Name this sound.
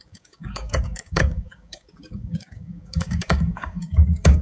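computer keyboard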